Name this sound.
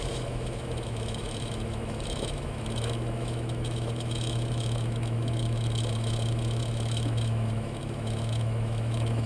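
car engine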